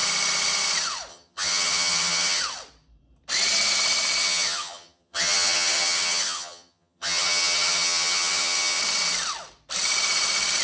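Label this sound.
electric mixer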